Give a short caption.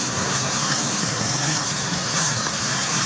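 Steady outdoor background noise.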